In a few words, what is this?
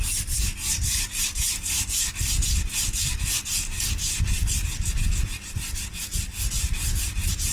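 sandpaper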